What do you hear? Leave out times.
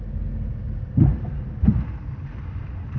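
Car interior while driving slowly on a rough gravel road: a steady low rumble of engine and tyres.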